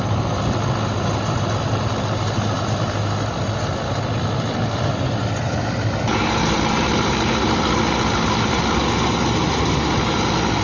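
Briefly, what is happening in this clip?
Mahindra Arjun Novo 605 DI-i tractor's diesel engine running steadily with a mounted Balkar B-525 combine harvester, a constant low hum.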